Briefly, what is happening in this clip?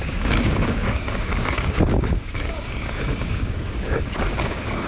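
Wind buffeting the microphone as a mountain bike descends a dirt trail at speed, with tyre noise on the dirt and frequent short rattles and knocks from the bike over bumps.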